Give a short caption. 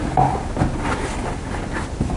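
Knife slicing through packing tape on a cardboard box and the cardboard flaps being pulled open: a string of scrapes, rips and knocks.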